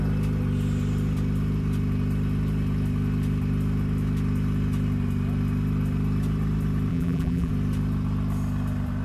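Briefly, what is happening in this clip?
Nissan GT-R's twin-turbo V6 running at a steady, held engine speed close to its exhaust, loud.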